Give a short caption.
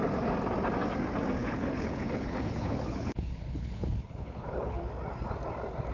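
Jet aircraft engine noise from planes flying overhead, a steady rumble with wind buffeting the microphone.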